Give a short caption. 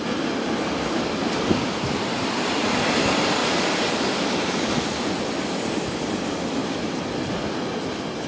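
Freight train of tank wagons rolling past, a steady rumble of wheels on rails with occasional sharp knocks.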